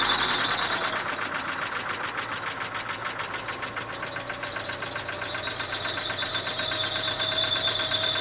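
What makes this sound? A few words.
car engine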